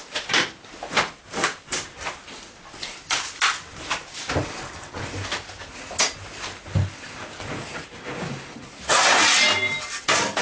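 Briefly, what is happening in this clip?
Workshop handling noises of a hand-operated sheet metal bender and a steel sheet: scattered knocks, clanks and scrapes.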